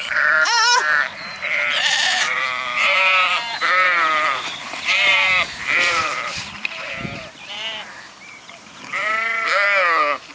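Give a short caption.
A flock of sheep, ewes and lambs, bleating: call after call, often overlapping, with short lulls between.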